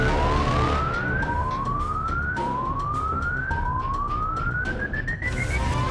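Siren sounding in repeated rising sweeps, each climbing for about a second and then dropping back to start again. The last sweep, near the end, climbs longer and higher. A low steady rumble runs underneath.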